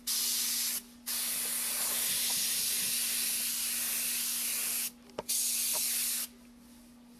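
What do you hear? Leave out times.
Airbrush spraying paint, its hiss starting and stopping sharply as the trigger is pressed and released.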